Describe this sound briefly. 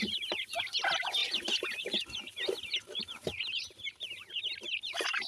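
Grey francolin chicks cheeping: many short, high calls in quick succession that carry on throughout, with scattered rustles and taps of loose soil.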